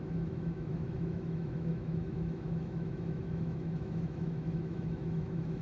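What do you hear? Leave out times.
Steady cabin drone of a jet airliner taxiing after landing, its turbofan engines at idle: a constant low hum with a faint high whine above it.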